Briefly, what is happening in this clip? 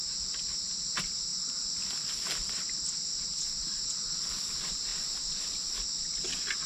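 Steady high-pitched insect chorus buzzing without a break, with scattered light clicks and rustles as sticks and bamboo are handled in the grass.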